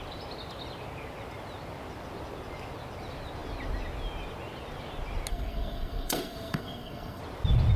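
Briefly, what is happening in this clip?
Shot from a 70-pound Mathews Phase 4 compound bow.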